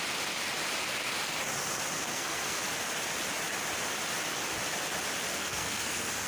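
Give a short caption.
Rain falling steadily.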